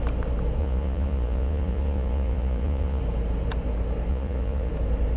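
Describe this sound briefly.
Cabin noise of a vehicle driving a dirt road: a steady low rumble of engine and tyres on gravel, with a few scattered sharp clicks and rattles.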